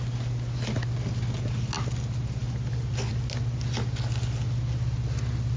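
Fluffy shaving-cream slime being kneaded and stretched by hand, giving a handful of faint sticky clicks and pops. A steady low hum runs underneath.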